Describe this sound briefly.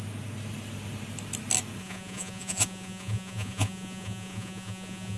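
Scattered light metallic clicks and taps as small screws and an Allen key are picked up and turned into the lid plate of an aluminium box, over a steady low hum.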